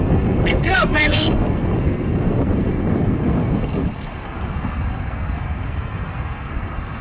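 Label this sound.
wind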